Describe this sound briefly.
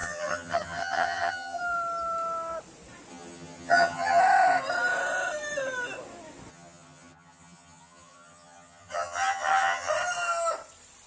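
Rooster crowing.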